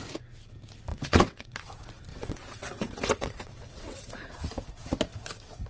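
Scissors slitting the packing tape on a cardboard box, with tape tearing and cardboard scraping in short, irregular strokes. The loudest is a sharp one about a second in.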